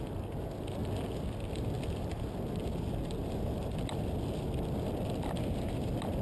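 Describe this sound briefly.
Mountain bike rolling over loose, rocky gravel: a steady low rumble of tyres and riding noise, broken by scattered sharp clicks and rattles from stones and the bike.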